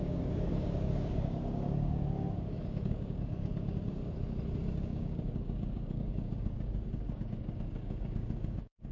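Vespa P150S scooter's single-cylinder two-stroke engine running at low speed in traffic, heard through a helmet-mounted microphone with a heavy low rumble. The sound cuts out for a split second near the end.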